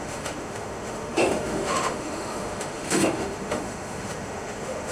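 A few brief knocks and clunks over a faint steady hum, the loudest about three seconds in.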